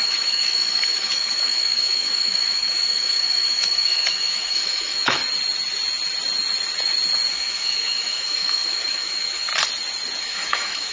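A machete chopping into a coconut palm heart, a few sharp knocks, the loudest about halfway through and two more near the end. Under it runs a steady high insect drone.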